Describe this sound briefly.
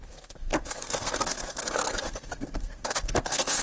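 Kraft wrapping paper crinkling and rustling in irregular soft crackles as it is pulled off a box by hand.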